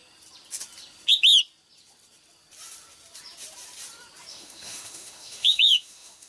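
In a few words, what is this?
bulbul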